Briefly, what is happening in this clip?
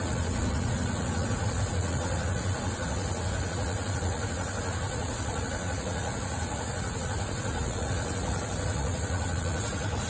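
Steady machine running noise with a high hiss and a low hum.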